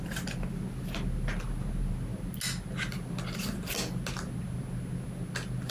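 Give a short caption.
Oracle cards being handled by hand: quiet, scattered flicks and soft clicks of card stock as cards are pulled from the deck and laid down, with a handful of sharper snaps spread through.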